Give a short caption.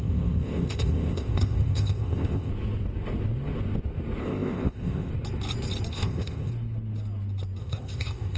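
Turbocharged BMW E36 M3 inline-six heard from inside the cabin at light throttle and low, steady revs, a constant drone.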